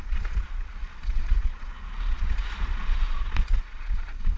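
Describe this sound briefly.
Wind noise buffeting a helmet-mounted camera's microphone during a fast mountain bike descent. Underneath are tyres running over loose dirt and gravel, and the bike knocking and clattering over bumps.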